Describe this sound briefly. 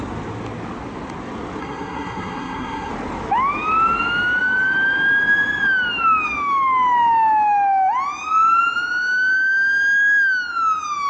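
Ambulance siren in wail mode.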